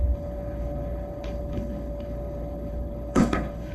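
Scissors picked up and handled on a craft cutting mat: a few faint taps, then one sharp click a little over three seconds in, over a faint steady hum.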